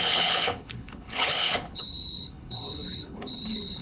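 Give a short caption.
A Kolver Pluto 10 electric screwdriver runs in short bursts against a hard-joint rundown kit: a brief run.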